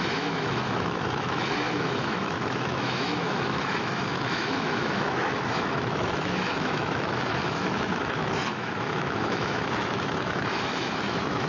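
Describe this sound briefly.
Vintage front-engine nitro dragster engines cackling at a loud idle, their revs rising and falling now and then.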